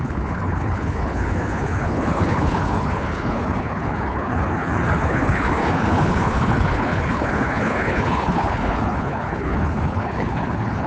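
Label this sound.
road traffic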